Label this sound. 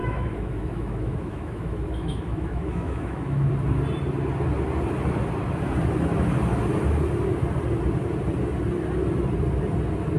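background noise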